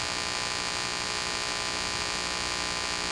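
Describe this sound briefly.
Steady electrical hum made of many stacked tones, with a layer of hiss. It never changes and nothing else is heard.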